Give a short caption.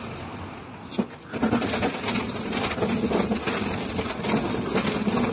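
A rusty iron hammer head being scraped and rubbed clean by hand, with irregular scraping and rubbing and frequent knocks of metal on a hard surface.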